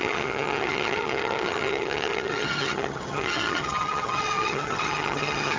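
A trawler's engine running steadily under load as it tows the trawl net: a loud continuous drone overlaid with thin high whining tones that shift in pitch, dipping briefly about halfway through.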